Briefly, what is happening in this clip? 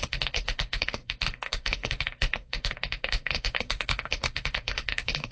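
Aula F75 Pro mechanical keyboard with Leobog Reaper linear switches and PBT OEM-profile keycaps, typed on fast and continuously.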